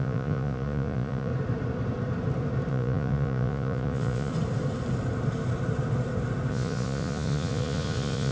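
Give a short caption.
Pit Boss pellet grill running with its lid open.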